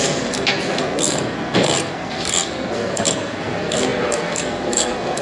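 Hand ratchet driver clicking in short irregular runs as a bolt is turned out, with small clinks of metal tools and parts.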